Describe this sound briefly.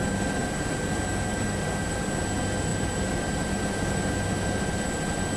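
SA319B Alouette III helicopter in flight, heard from on board: its turboshaft engine gives a steady whine over the rotor noise.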